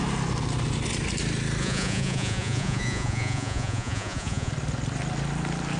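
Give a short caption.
A motor vehicle passing on a wet street.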